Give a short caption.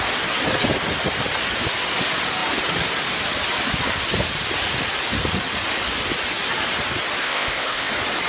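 Storm wind blowing hard with driving rain, a steady rushing noise, with gusts buffeting the microphone as low rumbles.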